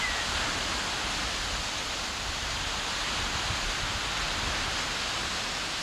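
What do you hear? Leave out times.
Wind and small waves on a shore: a steady rushing noise.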